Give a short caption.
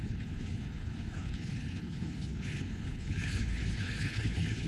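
Street traffic: a steady low rumble of cars.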